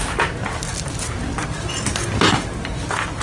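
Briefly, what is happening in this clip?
Intermittent knocks, clicks and rattles of a cordless drill and its parts being handled, with no motor running.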